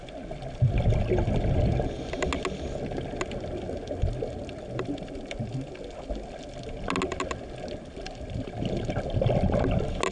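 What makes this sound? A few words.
scuba bubbles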